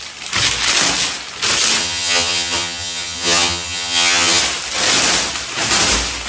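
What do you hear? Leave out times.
Plastic packaging film rustling and crinkling as it is pulled off a newly unboxed appliance, in a long series of irregular swishes.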